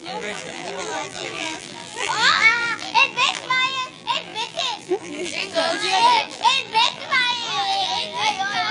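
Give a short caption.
Several children's voices, high-pitched and overlapping, chattering and calling out excitedly.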